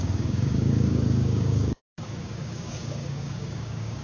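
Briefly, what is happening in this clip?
Steady low motor hum, like an engine running nearby.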